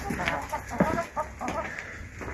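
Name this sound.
chicken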